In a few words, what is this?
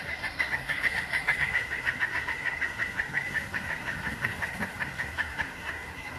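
woodpecker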